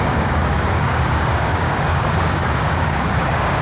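Steady outdoor background noise with a low rumble, and a faint high ticking repeating about twice a second.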